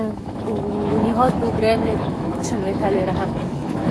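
A woman's voice over a steady, rough noisy rumble that grows a little under a second in.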